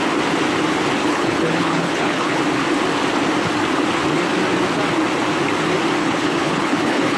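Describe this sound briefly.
Shallow rocky river rushing steadily over and between stones close to the microphone.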